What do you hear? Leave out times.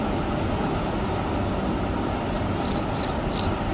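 A cricket chirping.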